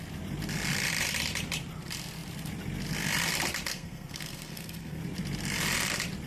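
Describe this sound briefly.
Nissan Patrol Y60 engine running steadily.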